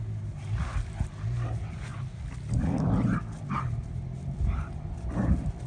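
Two dogs play-fighting, making short vocal sounds on and off, loudest about two and a half seconds in.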